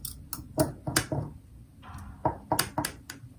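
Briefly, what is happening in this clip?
Small metal wire whisk clinking against a glass jar while powder is stirred into milk.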